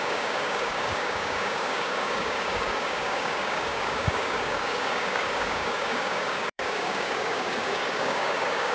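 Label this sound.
river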